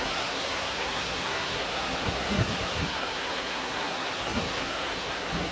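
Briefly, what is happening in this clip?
Creek whitewater rushing over boulders, a steady loud rush. A few low thumps of wind or handling on the microphone come through it.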